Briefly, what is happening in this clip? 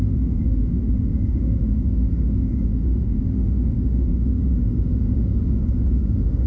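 Jet airliner at takeoff power, heard inside the cabin: a steady, loud low rumble through the takeoff roll that carries on into the climb after lift-off.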